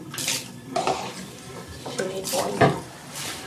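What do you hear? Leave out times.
Water splashing and dripping in a bathtub while a cat is being bathed, with several short, irregular splashes.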